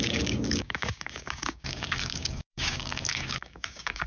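Fingers kneading and squishing a thick, glitter-flecked gel face mask, giving quick sticky crackles and squelches. The sound breaks off about two and a half seconds in, then more dense crackling follows.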